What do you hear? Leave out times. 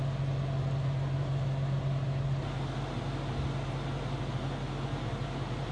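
Steady low hum of machinery running in a mobile radar truck's cabin, a constant drone with an even hiss over it.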